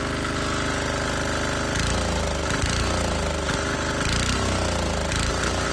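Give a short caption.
Small single-cylinder air-cooled diesel engine running on a fuel that is mostly vegetable oil. Its speed rises and falls several times, over a steady drone broken by sharp knocks that come in uneven clusters.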